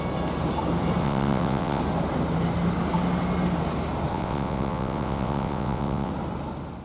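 Road traffic moving over a railroad crossing as the gates lift: steady tyre and engine noise with a low engine hum that comes and goes, fading out near the end. The crossing's mechanical bell strikes for the last time right at the start.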